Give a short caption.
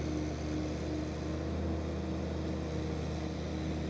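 Bobcat mini excavator's diesel engine running steadily at work.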